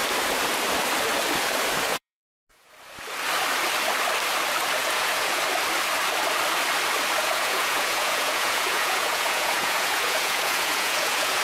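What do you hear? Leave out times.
Steady rushing of a mountain stream over rocks.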